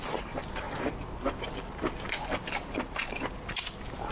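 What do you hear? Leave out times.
Close-miked chewing of crunchy tripe: many crisp clicks and wet mouth smacks, with squelching as sauce-soaked pieces are pulled apart by gloved hands.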